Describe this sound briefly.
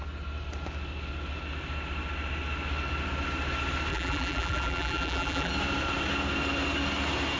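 Union Pacific double-stack freight train, led by several diesel locomotives, approaching on a curve: the engine rumble and rail noise grow steadily louder, with a thin high steady whine over them.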